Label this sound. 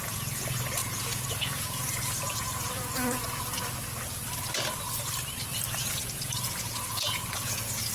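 buzz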